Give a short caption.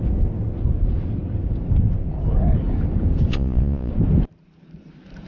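Outboard motor running a boat across the lake at speed, with wind buffeting the microphone and water rushing past the hull; a steady engine whine comes and goes.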